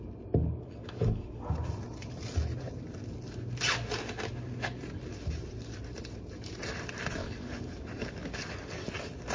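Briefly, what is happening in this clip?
Green husks being ripped and peeled by hand off fresh ears of glutinous corn, in irregular tearing and rustling bursts.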